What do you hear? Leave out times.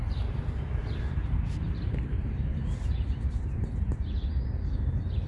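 Birds chirping in short, repeated calls over a steady low rumble.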